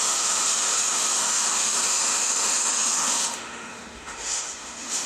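A 1000-watt heat gun blowing with a steady hiss and hum, while a cordless electric screwdriver turns a flour-sifter drum of roasting coffee beans. About two-thirds of the way through the sound drops much lower, with a few soft knocks.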